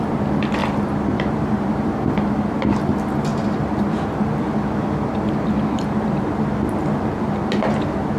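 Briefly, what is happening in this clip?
A metal spoon clinking and scraping against a ceramic bowl in scattered clicks while scooping up curry and rice, with soft chewing in between, over a steady low hum.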